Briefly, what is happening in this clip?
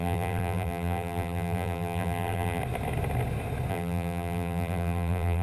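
Piper PA-18 floatplane's piston engine and propeller running steadily in level flight, with rushing air over the microphone.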